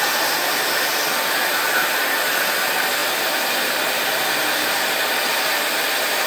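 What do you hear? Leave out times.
A servo-controlled double-sided foam cutting machine running with a steady, even rushing noise that holds the same level throughout.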